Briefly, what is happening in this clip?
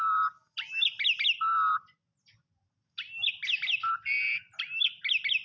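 Caged Javan pied starling (jalak suren) singing in the style its keepers call 'kopi-kopiko': short repeated phrases of quick high chattering notes, most ending in a lower held whistle.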